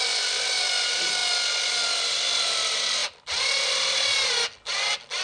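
Power drill driving screws into an electric guitar body. It runs with a steady whine for about three and a half seconds, stops briefly, runs again for just over a second, then gives two short bursts.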